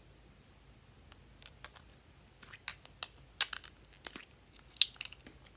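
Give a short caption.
Light clicks and taps from small plastic lip-balm pots and a plastic spatula being handled. They come in scattered clusters.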